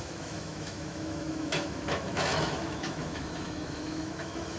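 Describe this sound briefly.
Komatsu PC200 hydraulic excavator and a Mitsubishi Colt Diesel dump truck running steadily.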